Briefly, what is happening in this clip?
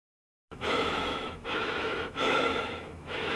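A person breathing hard in gasps: three runs of sharp in-and-out breaths, with dead silence between them.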